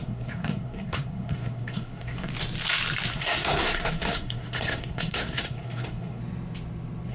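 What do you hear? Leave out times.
Foil wrapper of an Upper Deck hockey card pack being torn open and crumpled.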